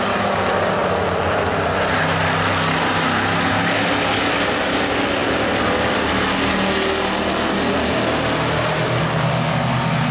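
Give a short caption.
A pack of stock pickup trucks racing around an oval track. Their engines run loud and continuous, the revs rising and falling as the trucks pass and go through the turns.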